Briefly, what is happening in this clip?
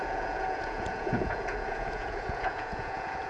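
Underwater sound of an underwater hockey game, heard through a submerged camera.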